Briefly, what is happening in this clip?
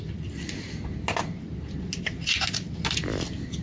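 A small plastic pill bottle being opened by hand: the screw cap is twisted off and the inner seal peeled away, giving a handful of faint, scattered clicks and scrapes.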